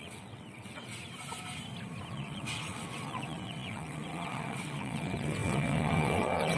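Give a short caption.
A flock of free-range village chickens feeding: many chicks peep in quick falling chirps while hens cluck.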